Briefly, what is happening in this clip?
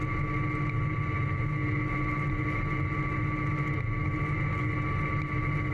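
Tractor running steadily while driving across corn stubble: a low engine rumble under a steady high-pitched whine, unchanging throughout.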